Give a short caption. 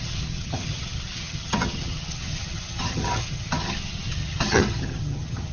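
Chopped vegetables frying in oil in a pan.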